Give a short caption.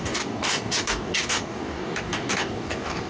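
Scattered metallic clicks and clinks as a screwdriver backs out screws and LED backlight strips are pulled off a TV's sheet-metal backlight panel.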